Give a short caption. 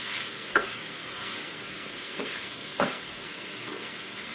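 Spinach and ground meat sizzling gently in a skillet on low heat while a red plastic slotted spatula stirs and scrapes them, knocking against the pan a few times. The spinach is wilting.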